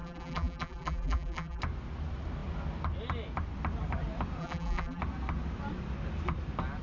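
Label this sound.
cleaver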